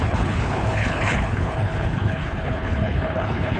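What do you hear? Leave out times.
Airbus A320-family jet airliner on final approach, its engines giving a steady rumble with a held whine that slowly falls in pitch as the aircraft nears.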